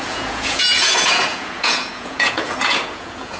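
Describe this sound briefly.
Steel socket wrench on a car's wheel bolts, giving about half a dozen sharp metallic clinks with a brief ring as the bolts are worked loose.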